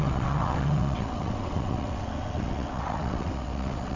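On-bike camera sound from a 2014 BMW R1200GS riding at road speed: the boxer-twin engine running steadily under a constant rush of wind noise.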